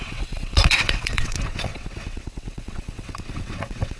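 A landed fish being grabbed off gravel: a few sharp knocks and scrapes about half a second in, then faint rapid rustling.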